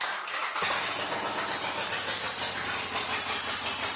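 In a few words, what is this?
motorcycle engine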